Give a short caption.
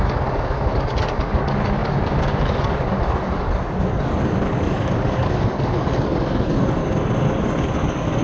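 Steady wind rush and road rumble on a camera mounted on a moving motorcycle, with the bike's engine running underneath.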